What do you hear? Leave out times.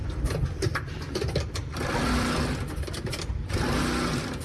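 Factory machines running in three short clips: first a steady hum.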